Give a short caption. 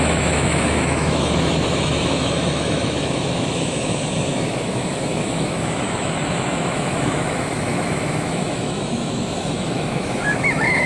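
Handheld gas blowtorch burning with a steady rushing noise as it singes the hide of a hanging carcass.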